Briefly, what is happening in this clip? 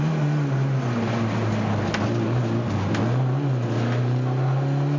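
Opel Corsa A's engine revving hard inside the cabin during a slalom run. Its pitch climbs and drops again and again as the driver accelerates and lifts between the cones.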